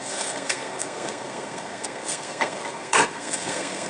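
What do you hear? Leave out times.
Handmade leather tool pouch being handled.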